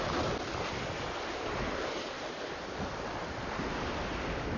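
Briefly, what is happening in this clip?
Sea waves washing and breaking in foam against shore rocks, with wind rumbling on the microphone.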